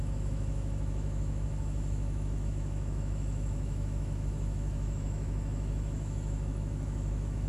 Deponie Großziethen - waste disposal site, power station
waste disposal site between Berlin Gropiusstadt and airport Schönefeld, near village Großziethen. This site was property of the GDR before 1989, but was used by the city of Berlin (West) based on contract.
Sound of a power generator (a guess).
(Sony PCM D50, DPA4060)